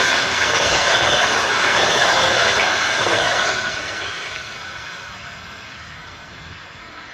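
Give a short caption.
Passenger coaches rolling past, their wheels clattering in an even rhythm over the rail joints.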